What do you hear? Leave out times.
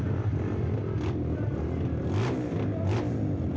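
A group of Honda CRF trail motorcycles idling together with revs rising and falling as engines are blipped, loud and continuous.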